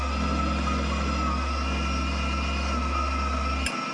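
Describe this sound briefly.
Electric burr grinder motor running steadily with a whine as it grinds coffee beans into a portafilter.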